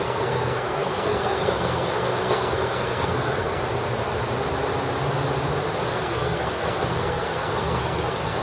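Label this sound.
wind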